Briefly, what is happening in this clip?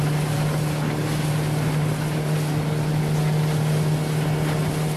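A small motorboat's engine running steadily under way, with wind buffeting the microphone and water rushing past the hull.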